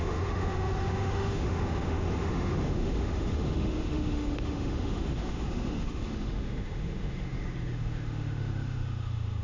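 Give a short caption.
Kawasaki sport bike engine on the move.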